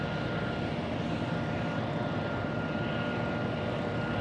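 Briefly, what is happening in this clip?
Radial engine of a P-47D Thunderbolt (Pratt & Whitney R-2800) and the V12 of a P-51 Mustang running at low taxi power together, a steady propeller-plane drone with a faint high whine over it.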